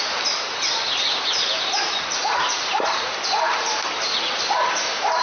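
Birds calling in trees: a fast run of short, high, falling notes, with a lower call repeated about twice a second. There is a single sharp click about three seconds in.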